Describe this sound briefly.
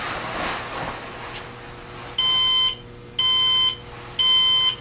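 Missile Works RRC2+ rocket altimeter's beeper sounding its arming sequence.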